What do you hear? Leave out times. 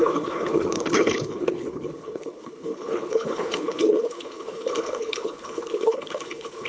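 Muffled water noise heard underwater: sloshing and gurgling that swells and fades unevenly, with scattered sharp clicks.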